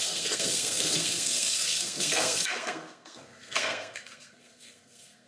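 Water tap running into a sink for about three seconds, then turned off. Wet hands then rub together and over the face to lather up for a shave, with a brief splash about three and a half seconds in.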